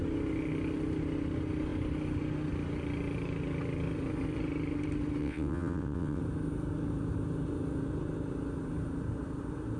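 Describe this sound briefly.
A motor running steadily with a low drone.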